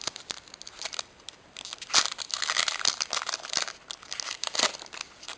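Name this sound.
foil wrapper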